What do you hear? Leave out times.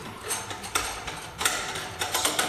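Metal clinking and rattling as a cutter is fitted into a benchtop milling machine's collet and the drawbar on top of the spindle is tightened down by hand.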